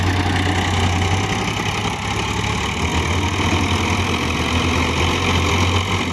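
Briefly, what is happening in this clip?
Diesel engines running: a Sonalika DI 745 tractor pulling a fully loaded trolley away through soft mud, and a Kato excavator running close by. The low steady hum holds level as the tractor drives off.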